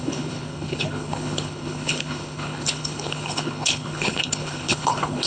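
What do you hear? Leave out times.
Two people biting into and chewing toasted sandwiches.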